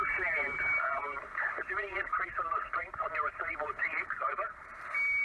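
A distant man's voice received on HF single sideband from New Zealand through the transceiver's speaker: thin and narrow-banded, with the multipath echo noted on this station's signal. A faint steady whistle sits under the voice early on, and a short tone follows just before the end.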